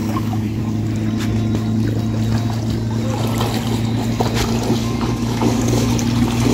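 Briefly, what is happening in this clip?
A steady low motor hum, unchanging in pitch, under the trickling and lapping of small waves at the shoreline.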